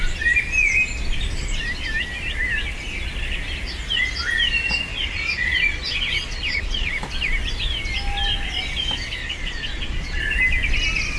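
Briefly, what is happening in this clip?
Small birds chirping and twittering.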